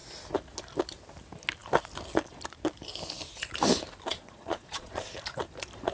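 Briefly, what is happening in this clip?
Close-miked crunching and chewing of crisp boiled pig offal, a run of short sharp crunches and clicks, some of them likely a spoon in a ceramic sauce bowl.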